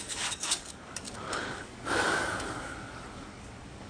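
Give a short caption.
Light metallic clinks and handling noises from exhaust parts and tools being worked on.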